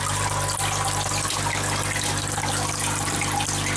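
Aquarium water trickling and splashing, with many small drips, over a steady low hum.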